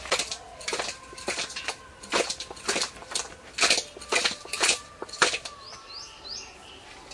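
Raw fish pieces being mixed with salt and turmeric in a stainless steel bowl, worked by hand and tossed in the bowl: a string of irregular slaps and knocks against the metal. A bird chirps three times about six seconds in.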